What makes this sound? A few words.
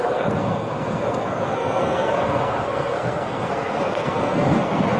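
onewheel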